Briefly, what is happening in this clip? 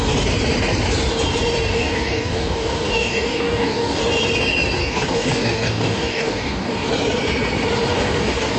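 Double-stack intermodal container train rolling past: a steady rumble and rattle of the well cars on the rails, with short high squeals from the wheels coming and going throughout.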